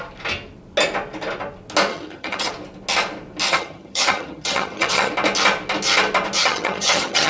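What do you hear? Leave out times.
Hand ratchet with a socket tightening a mounting screw.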